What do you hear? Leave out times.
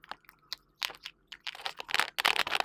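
Close-miked chewing of hard, dry slate pencil.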